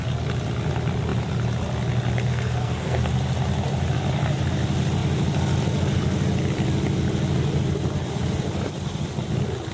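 Piston engines of propeller aircraft running at idle as they taxi, a steady low throb.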